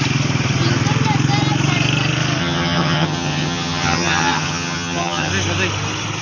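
A motor vehicle's engine running close by with a steady low hum, loudest in the first half and lower in pitch later, with people's voices over it in the second half.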